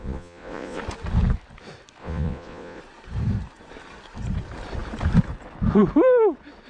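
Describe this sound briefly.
Mountain bike riding down a steep, rough dirt trail: the rush and rattle of tyres and bike over the ground.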